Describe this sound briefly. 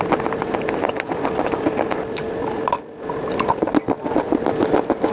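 Close-miked crunching and chewing of hard baked clay, a dense, irregular run of crisp crackles and snaps from the mouth, with a faint steady hum underneath.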